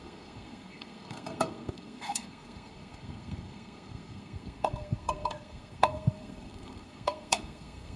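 Sharp clicks, each with a short ringing tone after it: two near one and a half seconds in, then a cluster of five later on, over a faint steady background.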